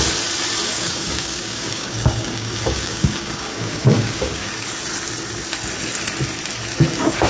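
Boiled moong dal tipped into a pan of gram flour frying in oil, setting off a sudden steady sizzle. The bowl knocks against the pan a couple of times, sharpest about four seconds in, and near the end a wooden spatula stirs and scrapes the mixture with a few quick clicks.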